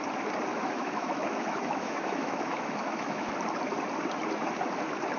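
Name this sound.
stream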